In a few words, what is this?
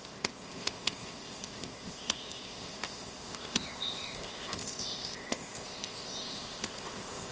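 campfire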